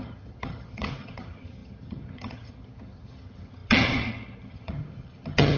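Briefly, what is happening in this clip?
Plastic base plate being pressed onto a folding shopping trolley's metal frame: light taps and knocks.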